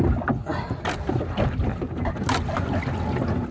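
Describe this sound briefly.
Irregular knocks and bumps from someone climbing about and handling things inside a wooden outrigger boat at sea. Under them runs a steady low noise of the boat on the water.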